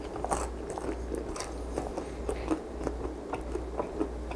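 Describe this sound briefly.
Close-miked chewing of a flaky Jamaican meat patty doused in hot sauce, with many small crisp crackles and wet mouth clicks throughout.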